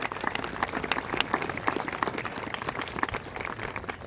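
Audience in the stands applauding, a dense patter of many hands clapping that dies down near the end.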